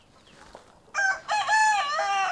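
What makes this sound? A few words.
rooster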